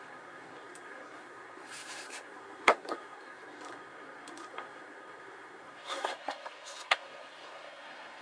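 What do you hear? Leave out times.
Wood and tools being handled on a workbench.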